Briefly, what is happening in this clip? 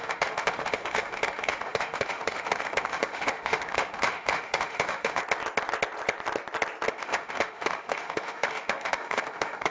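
Audience applauding.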